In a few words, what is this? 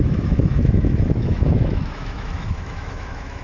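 truck engine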